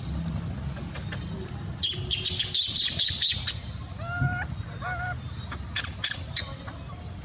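Animal calls: bursts of shrill squawks, loudest about two seconds in, then a few short calls that rise in pitch, over a low steady background rumble.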